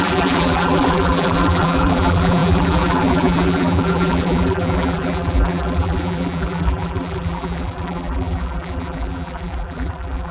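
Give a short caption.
Class 153 single-car diesel multiple unit with a Cummins diesel engine running past on the line.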